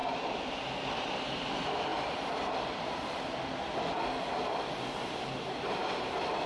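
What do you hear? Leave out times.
TTC T1 subway train running along a station platform.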